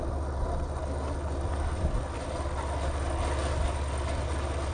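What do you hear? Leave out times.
Trail bike engine running steadily under way, with a continuous low drone and road and wind noise, and a couple of brief knocks from bumps in the track.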